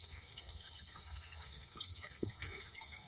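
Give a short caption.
Insects droning steadily at a high pitch.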